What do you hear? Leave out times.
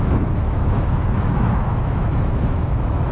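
Car driving at road speed: a steady low rumble of tyre, engine and wind noise.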